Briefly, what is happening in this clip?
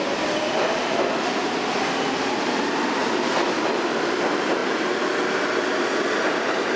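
R46 subway train pulling out of the station.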